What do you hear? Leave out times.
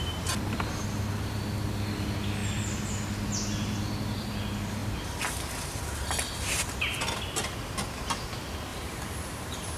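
Fired clay roof tiles clicking and knocking against each other as they are handled and set in place, among chirping forest birds.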